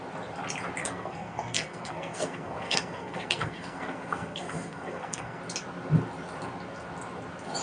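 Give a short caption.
Close-up wet eating sounds from soft steamed kabocha squash with melted cheese: moist mouth smacking and squishing.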